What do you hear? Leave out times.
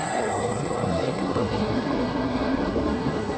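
A sound like an aircraft flying past.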